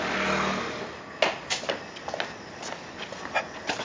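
Footsteps: a run of faint, irregular taps of shoes on a concrete floor as someone walks away.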